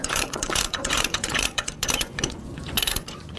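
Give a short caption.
Ratchet chain binder being cranked to tighten a tie-down chain, its pawl clicking rapidly with the chain links rattling, in runs with a few short pauses.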